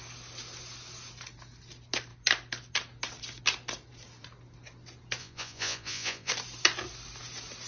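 Playing or oracle cards being shuffled and handled: an irregular run of sharp snaps and taps between about two and seven seconds in, over a faint steady hum.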